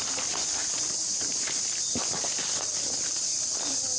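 Footsteps on dry, sandy earth, several uneven steps, over a steady high-pitched insect chorus.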